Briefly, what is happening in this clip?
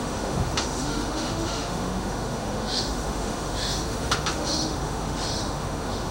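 Small bird chirping in short, high notes, in scattered groups, over a steady faint hiss.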